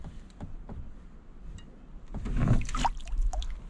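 Lake water splashing and dripping as a hooked black crappie is grabbed at the surface and lifted into the boat, with a few light knocks of handling. It is quiet at first and grows busier about halfway through.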